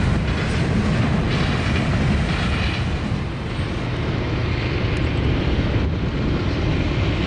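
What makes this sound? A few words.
freight train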